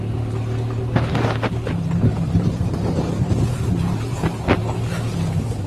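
Maruti Gypsy 4x4's engine running steadily at a low pitch while the vehicle climbs a snowy road, with a few sharp knocks, the loudest about four seconds in.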